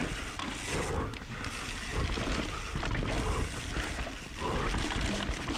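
Mountain bike ridden fast down a dirt trail: wind rumbling on the chin-mounted camera's microphone over tyre noise, with irregular knocks and rattles from the bike.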